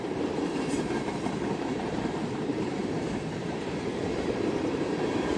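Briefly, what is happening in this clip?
Freight train of tank cars rolling past: a steady rumble of steel wheels on rail, with occasional clicks as the wheels cross rail joints.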